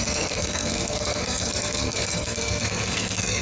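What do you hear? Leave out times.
Stick (arc) welding on a steel truck rim.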